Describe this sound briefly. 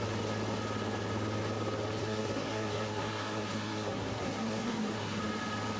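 Aerospatiale AS332L1 Super Puma helicopter hovering low, its main rotor and twin turboshaft engines running steadily, with a constant whine over the rotor noise.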